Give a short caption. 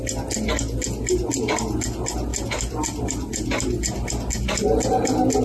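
1960 Westclox Bull's Eye pocket watch movement ticking steadily with its back open, the rapid, even ticks of its pin-lever escapement as the balance wheel swings.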